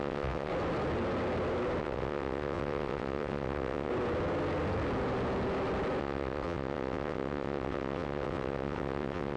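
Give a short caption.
WLtoys V222 quadcopter's motors and propellers whining steadily, heard through its onboard camera, the pitch drifting slowly down and back up as the throttle changes. A low rumble of wind on the microphone runs beneath.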